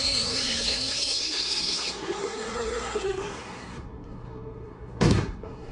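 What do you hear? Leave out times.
Dremel rotary tool with a thin metal cut-off wheel whining as it cuts a slot in an aluminium wing spar, its pitch dipping and recovering under load.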